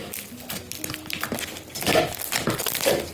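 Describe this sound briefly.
Red fluffy slime being kneaded and squeezed by hand as a piece of air-dry clay is worked into it. It makes an irregular run of sticky crackles, pops and squishing clicks.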